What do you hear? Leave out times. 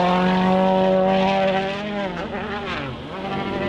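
Toyota Yaris WRC rally cars' turbocharged 1.6-litre four-cylinder engines at full throttle as they pass one after another, the pitch climbing and dropping sharply with each gear change and lift.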